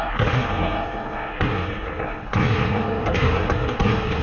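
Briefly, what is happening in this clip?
Basketball hitting the hardwood floor of a large gym, echoing.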